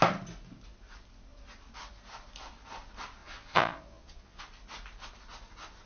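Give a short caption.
A kitchen knife slicing through a pomelo's thick rind and flesh on a wooden cutting board.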